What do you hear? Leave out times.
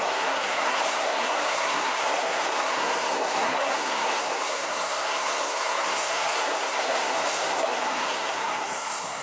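Keikyu electric commuter trains running past on a curved stretch of track, their noise swelling loud as each goes by. A quieter middle stretch has the clickety-clack of wheels over rail joints as a train approaches, and it swells again to a loud pass late on.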